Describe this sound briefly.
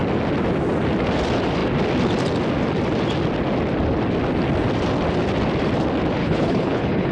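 Wind buffeting the microphone: a loud, steady rushing noise without a break.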